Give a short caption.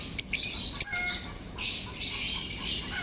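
Lovebirds chattering: continuous shrill chirping.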